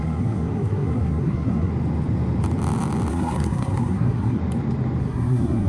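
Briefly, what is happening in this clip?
Steady cabin noise of a jet airliner climbing after takeoff: the engines and rushing air make an even low rumble.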